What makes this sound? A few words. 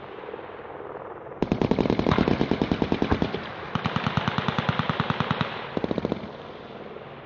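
machine gun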